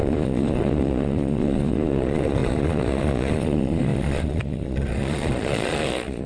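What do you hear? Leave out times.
Loud wind rushing over the body-worn camera's microphone as the skier runs fast down a groomed piste, mixed with the hiss of skis on the snow.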